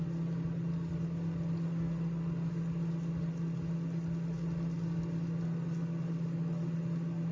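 A loud, steady low hum from a kitchen appliance motor, under the faint scraping and sizzling of minced beef being stirred in a non-stick frying pan with a spatula.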